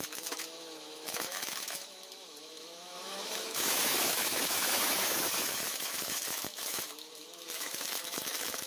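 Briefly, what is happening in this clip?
Bissell upright vacuum cleaner running on a shag rug, sucking up plastic pony beads that clatter and rattle through the nozzle. The motor's whine wavers up and down in pitch, and the sound swells and drops as the vacuum is pushed back and forth.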